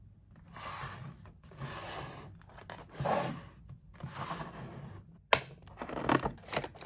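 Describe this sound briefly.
Toy packaging being cut and torn open.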